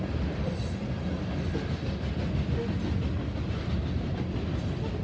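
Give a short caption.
Freight train of covered grain hopper cars rolling past a grade crossing: a steady rumble with the clack of wheels on the rails.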